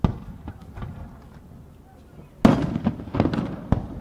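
Fireworks going off: a single sharp bang about a third of half a second in, then a cluster of four louder bangs from just under two and a half seconds in, each with an echoing tail.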